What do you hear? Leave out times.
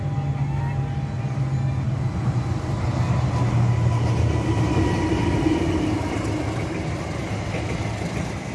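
Passenger train coaches rolling past close by, a steady rumble of steel wheels on rail.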